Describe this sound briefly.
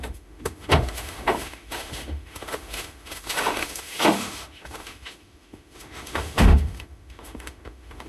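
A series of irregular knocks and thumps.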